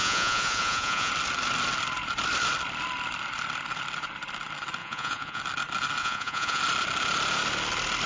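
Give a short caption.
Motorcycle engine running at road speed under heavy wind rush over the microphone.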